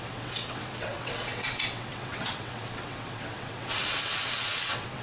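A few faint taps of chopsticks, then about four seconds in one loud, hissing slurp of a mouthful of hot ramen noodles, lasting about a second.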